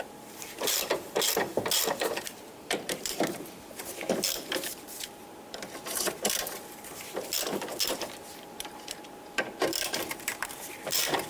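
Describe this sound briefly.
Hand ratchet clicking in short bursts as a 13 mm battery-tray bolt is worked loose.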